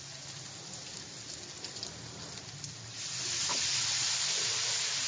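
Onion and spice masala frying in hot oil in a wok, sizzling and crackling. About three seconds in, a splash of water hits the hot oil and the sizzle jumps to a loud, steady hiss.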